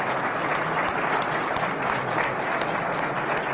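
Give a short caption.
Audience applause.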